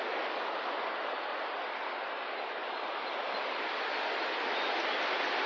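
Fast stream water rushing and churning over rocks in white water below a water-powered mill, a steady hiss that grows a little louder toward the end.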